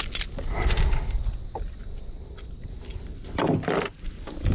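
Handling noise of a hook being worked out of a snook with fishing pliers on a plastic kayak: clicks, knocks and small rattles of the pliers and lure, with a louder cluster of knocks about three and a half seconds in.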